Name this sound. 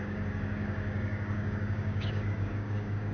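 machine hum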